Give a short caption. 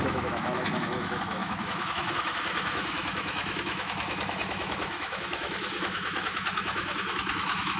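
Engine of a drum concrete mixer running steadily at a roof-slab pour, with a constant low hum under a wide, even noise.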